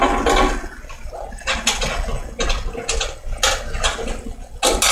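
Screwdriver turning screws out of a Technics SU-V2X amplifier's metal case: a string of light, irregular clicks as the tool works and grips, with a few sharper clicks close together near the end.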